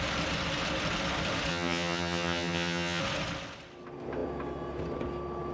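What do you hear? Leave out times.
Rock picker converted from a potato digger, running behind a tractor with its chain bed sifting soil and stones: a loud, steady mechanical clatter.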